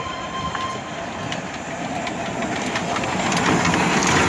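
Darjeeling Himalayan Railway steam locomotive No. 788 and its carriages close by, with hissing steam and scattered metallic clicks. The sound grows steadily louder.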